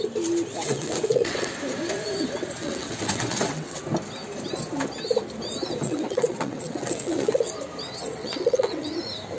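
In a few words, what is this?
pigeon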